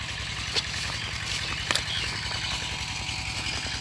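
A small engine runs steadily with a low, even chugging while driving a water pump to drain a pond. A few faint clicks sound over it.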